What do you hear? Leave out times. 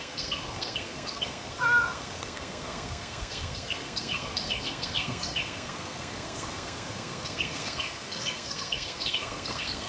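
Animal calls.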